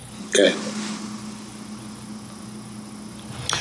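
A single short spoken "okay", then a quiet stretch of room tone with a faint steady hum until speech starts again at the very end.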